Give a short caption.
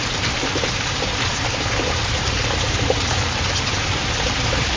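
Rain falling steadily, with water trickling and scattered sharper drops ticking.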